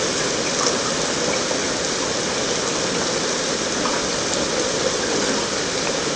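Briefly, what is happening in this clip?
Heavy, steady downpour: a continuous hiss of rain with scattered ticks of individual drops landing close by.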